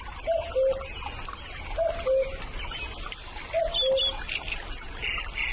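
Common cuckoo calling its two-note "cuck-oo", the second note lower than the first, three times at roughly one-and-a-half-second intervals. Fainter high chirps of other small birds run underneath.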